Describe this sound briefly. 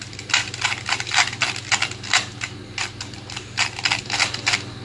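A plastic 2x2 Rubik's cube being turned quickly by hand.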